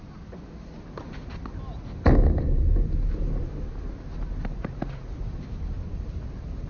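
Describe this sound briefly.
Wind buffeting an outdoor microphone.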